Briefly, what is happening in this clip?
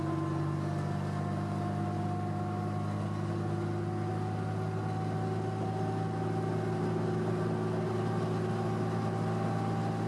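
Interior of a 2006 Orion VII diesel transit bus cruising on a highway: the Cummins ISL diesel engine and Allison B400R driveline hum steadily.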